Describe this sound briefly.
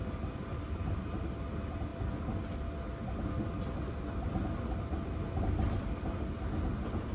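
Running sound inside an Osaka Monorail 1000 series car with field chopper control: a steady rumble of the rubber-tyred bogies on the track beam under even whining tones from the traction equipment.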